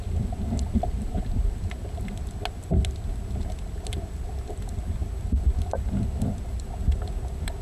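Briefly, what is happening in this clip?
Underwater recording: a muffled, steady low rumble of water moving around the camera, with scattered sharp clicks throughout and a faint high steady whine.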